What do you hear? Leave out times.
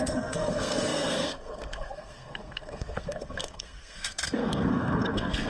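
Scuba diver breathing through a regulator underwater.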